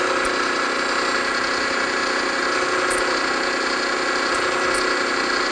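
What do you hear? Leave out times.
Machine spindle running steadily with a small twist drill cutting a port hole into a brass steam-engine cylinder block.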